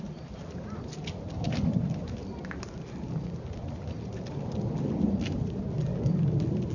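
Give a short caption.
Walking noise on a paved path.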